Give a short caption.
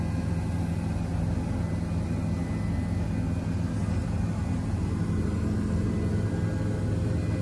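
Helicopter in flight heard from inside the cabin: a steady, loud drone of turbine engine and rotors with a low hum and a faint high whine.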